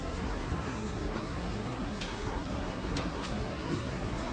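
Large exhibition hall background: a steady low rumble, with a few faint clicks and a brief distant voice near the end.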